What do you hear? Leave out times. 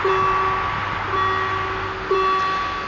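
Level-crossing warning bells ringing, warning that a train is approaching.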